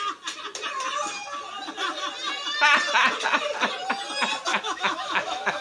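A man laughing hard in quick, breathy snickers, loudest about three seconds in.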